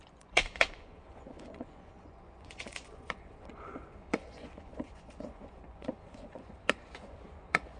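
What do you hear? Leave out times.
Cooking oil poured from a plastic bottle into a pot over a wood fire, with scattered sharp clicks and knocks.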